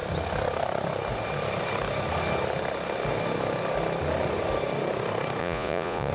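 Helicopter hovering: a steady rush of rotor and engine noise with a low, uneven beat from the rotor and a faint high whine.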